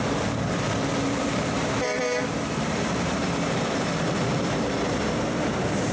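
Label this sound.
truck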